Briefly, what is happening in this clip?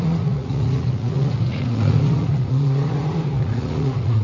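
Willys jeep engine on a muddy off-road climb.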